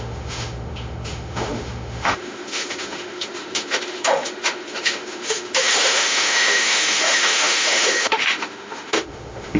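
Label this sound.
circular saw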